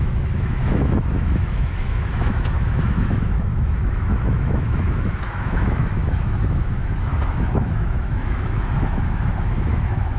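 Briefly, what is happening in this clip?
Wind buffeting the microphone of an action camera on a moving bicycle, a steady rumble with a hiss of passing road traffic mixed in.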